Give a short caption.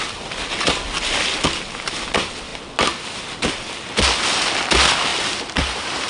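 A hoe chopping into forest soil.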